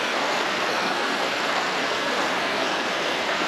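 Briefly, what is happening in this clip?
Shallow creek water rushing over a rocky riffle: a steady, even sound of running water.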